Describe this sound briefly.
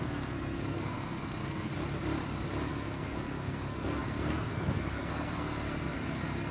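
ATV engine running steadily under way, with little change in loudness throughout.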